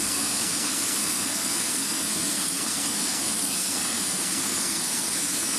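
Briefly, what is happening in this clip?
Commercial bubble-type vegetable washing machine running: a steady rush and hiss of water churned by air bubbles and sprayed from rows of nozzles, over a constant machine drone.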